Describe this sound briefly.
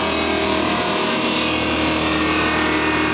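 Electric-motor-driven wood sawdust making machine running under load while milling a log into sawdust: a steady mechanical whine and hum with the noise of cutting.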